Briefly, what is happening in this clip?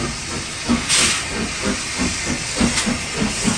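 Three-cylinder Schools-class 4-4-0 steam locomotive No. 926 Repton getting under way, with loud bursts of steam hissing from its open cylinder drain cocks.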